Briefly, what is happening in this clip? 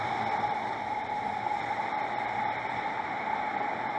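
Steady hiss of outdoor ambient noise through a live camera's microphone.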